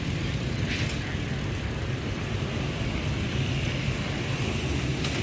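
Steady low rumble of road traffic: vehicle engines running at a busy street crossing.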